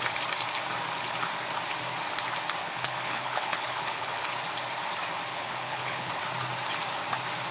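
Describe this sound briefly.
Close-miked wet eating sounds of a person chewing chicken with the mouth open: many small, sharp smacking clicks over a steady hiss.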